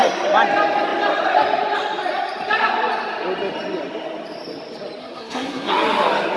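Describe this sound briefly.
Basketball bouncing on a hard indoor court in a large, echoing hall, with voices calling across the court.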